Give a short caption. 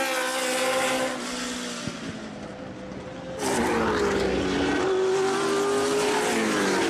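Historic Formula One cars with 3.0-litre Ford Cosworth DFV V8 engines, the 1979 Ligier JS11 among them, revving high and shifting gear as they race past, often several engines sounding at once.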